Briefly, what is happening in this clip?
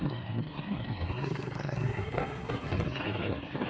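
A vehicle engine running while riding along, with wind rumbling and buffeting on the microphone.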